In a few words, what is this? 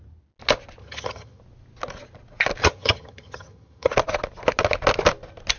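clicks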